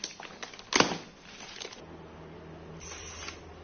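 Clear plastic curtain packaging crinkling and crackling as fingers peel it open, with one sharp crackle about a second in. About halfway it gives way to a steady low hum, with a brief soft hiss about three seconds in.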